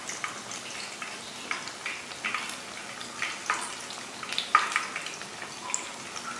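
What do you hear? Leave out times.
Dhuska, rice and chana dal batter fritters, deep-frying in hot oil in a kadai.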